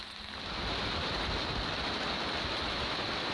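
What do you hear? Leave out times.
Light rain falling.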